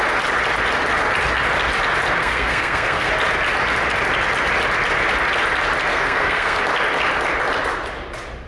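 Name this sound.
applause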